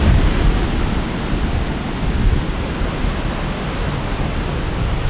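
Strong wind blowing, with gusts buffeting the microphone in low rumbles that are heaviest at the start and then settle to a steadier rush.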